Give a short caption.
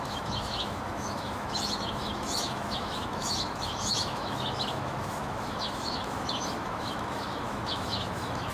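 Small birds chirping in short, high, irregular calls over a steady outdoor background hum.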